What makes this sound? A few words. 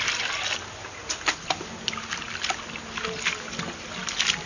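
washing food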